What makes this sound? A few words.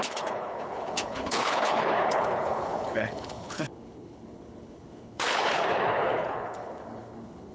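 gunshot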